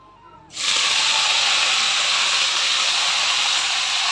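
Chopped onion, ridge gourd and potato hitting hot oil in a kadhai and sizzling: a sudden loud hiss that starts about half a second in and holds steady.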